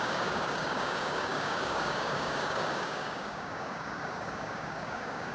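Steady rushing of river water, even and unbroken, dropping a little in level about three seconds in.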